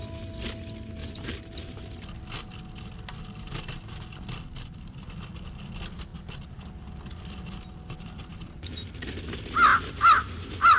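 A crow cawing four times in quick succession, about half a second apart, near the end, over a steady low rumble.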